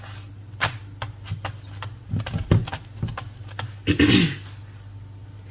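Flat turner clicking and scraping on a nonstick tawa as a chapati is flipped and pressed down, a series of sharp knocks bunched in the middle, over a low steady hum.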